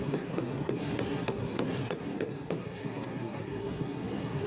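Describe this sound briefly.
Hammer tapping a steel punch against a cooling-fan motor part, in three quick runs of light metal-on-metal strikes.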